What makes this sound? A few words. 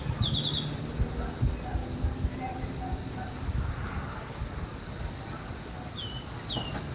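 bird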